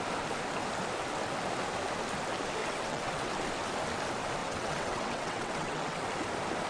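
Small mountain creek flowing: a steady, even rush of water.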